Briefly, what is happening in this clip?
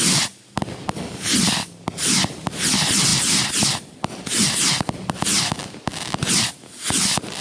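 Bottle rockets launching one after another from a rack, each a short hissing whoosh, with sharp pops between them.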